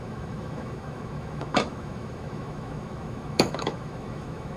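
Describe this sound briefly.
Glass pudding cups being set down one after another on a tray.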